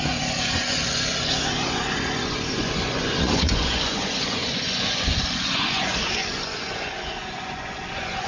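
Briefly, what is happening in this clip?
Maruti Suzuki WagonR's 1.0-litre three-cylinder petrol engine idling steadily, with a few sharp knocks.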